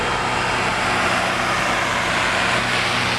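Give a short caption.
Union Pacific train rolling slowly past close by.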